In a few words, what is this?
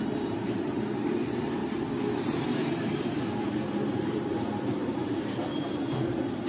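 street ambience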